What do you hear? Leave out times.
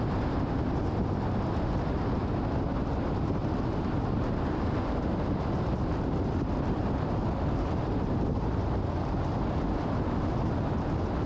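Steady road noise of a car driving at speed: a low, even rush of tyres on pavement mixed with wind noise on the microphone.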